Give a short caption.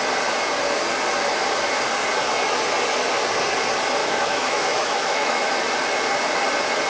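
Handheld hair dryer blowing steadily on a canvas to dry wet acrylic paint, a continuous rushing of air with a faint motor whine.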